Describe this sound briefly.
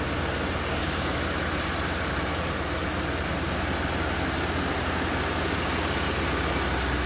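Diesel engine of an Ajax ARGO 4000 self-loading concrete mixer idling steadily.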